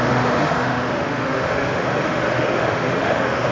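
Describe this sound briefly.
Fire brigade turntable ladder truck's diesel engine idling steadily, driving the ladder's hydraulics while the basket is raised.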